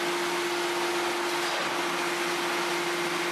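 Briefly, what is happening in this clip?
A 315-ton hydraulic press's pump unit running steadily with a constant-pitch whine over a loud mechanical hiss.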